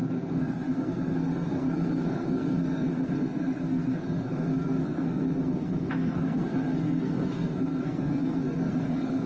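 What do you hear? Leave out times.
Gas burner firing a homemade furnace built from an old gas cylinder.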